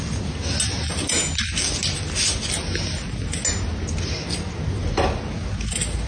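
A few sharp clicks over a low, steady background rumble, the loudest about a second in.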